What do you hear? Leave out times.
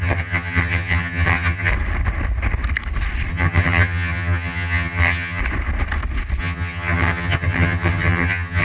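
Wind buffeting a GoPro mounted on a wakeboard, with water rushing and spraying under the board as it is towed across the lake: a loud, steady rush with a deep rumble, broken by a few brief dips.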